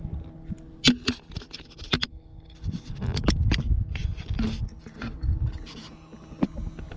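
Handling noise close to the microphone on a small fishing boat: a string of sharp knocks and scrapes, with a low rumbling in the middle, over a faint steady hum.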